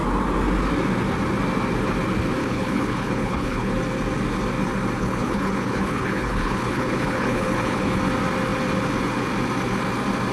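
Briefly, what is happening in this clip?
Steady mechanical hum of a running motor with a few faint held tones.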